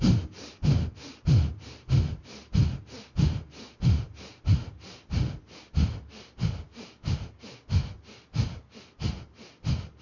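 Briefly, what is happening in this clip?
Kundalini yoga breath of fire.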